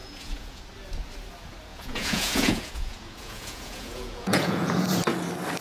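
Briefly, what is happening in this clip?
Low, indistinct voices and handling noises in a small room.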